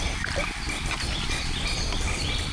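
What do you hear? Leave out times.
Forest birds calling over the river.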